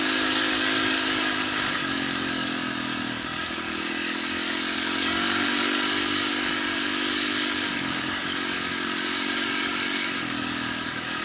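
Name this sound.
motorcycle engine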